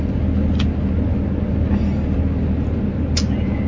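Steady low hum with two brief clicks, one about a second in and a sharper one past three seconds.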